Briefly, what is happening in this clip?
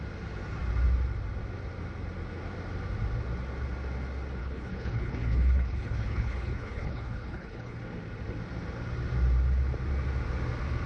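Off-road vehicle creeping along a rough, rocky dirt trail.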